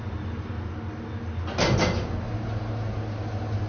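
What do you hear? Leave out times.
Old 1970s Fujitec elevator running with a steady low hum.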